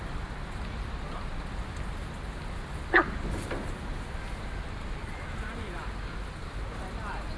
Sec., Xinhai Rd., Da'an Dist. - Traffic and Frog sound
Traffic Sound, Frog sound, Next to the park